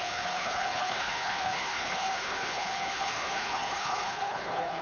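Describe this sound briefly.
Lamborghini Aventador LP700-4's V12 with an Fi aftermarket exhaust, pulling on a chassis dyno.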